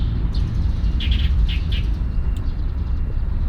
In the temple plaza, Traffic Sound, Birds
Sony PCM D50+ Soundman OKM II